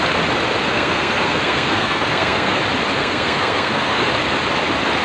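River water flowing steadily over and through the bamboo slats of a bidai fish trap: an even, unbroken rush of water.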